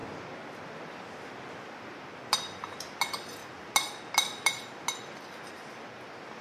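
Metal spoon clinking against a ceramic bowl while scooping up leftover sauce: about eight sharp, ringing clinks in quick succession, starting about two and a half seconds in and ending a couple of seconds later.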